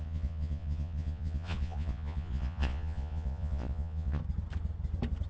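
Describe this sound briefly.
Small boat's outboard motor running steadily, a fast low throb, with a few sharp clicks over it.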